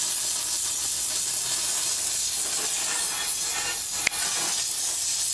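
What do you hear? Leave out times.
Gas brazing torch hissing steadily as it heats and brazes the steel bottom-bracket joint of a bicycle frame, with a couple of brief clicks along the way.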